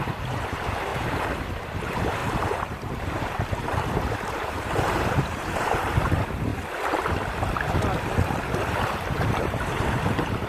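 Wind buffeting the microphone over small waves lapping at the shore, the noise swelling and easing every second or two.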